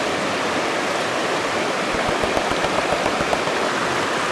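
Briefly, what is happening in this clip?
Shallow creek running steadily.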